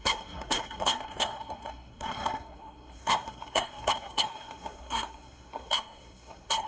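Diesel injector nozzle on a hand-lever pop tester, pumped stroke by stroke: about a dozen sharp metallic clicks, each with a short ring, coming unevenly at roughly one or two a second.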